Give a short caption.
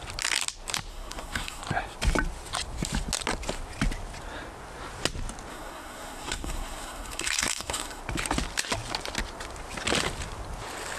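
Hatchet chopping into a dry, dead fallen log.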